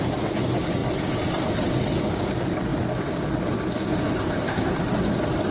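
Heavy-duty single-shaft plastic pipe shredder running, its rotor blades cutting plastic pipe and lumps into chips with a steady, dense grinding noise.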